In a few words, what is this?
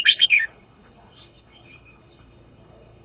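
bulbul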